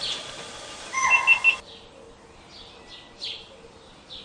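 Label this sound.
bird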